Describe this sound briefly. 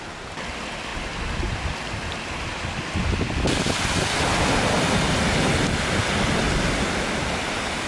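Heavy rain and running floodwater, a steady hiss without pitch.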